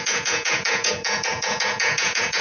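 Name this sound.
hammer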